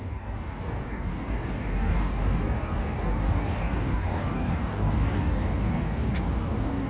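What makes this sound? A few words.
traffic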